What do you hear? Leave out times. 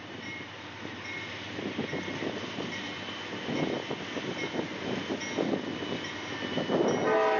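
Norfolk Southern GE D9-40CW diesel locomotive's air horn sounding for a grade crossing as the train approaches.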